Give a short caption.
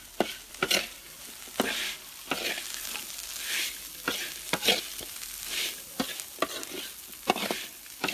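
Cicadas stir-frying in a metal wok: a metal spoon scrapes and stirs through the sizzling insects again and again, at irregular intervals.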